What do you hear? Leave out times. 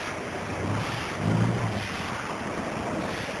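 Wind rushing across a handheld camera's microphone over street noise, a steady roar with no distinct events.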